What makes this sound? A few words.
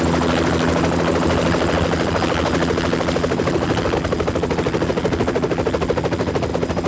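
helicopter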